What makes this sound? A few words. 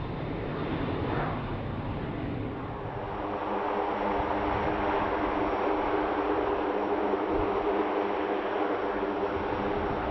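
jet airliner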